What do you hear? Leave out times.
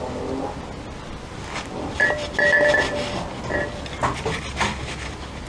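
Aerosol brake cleaner hissing in a short burst.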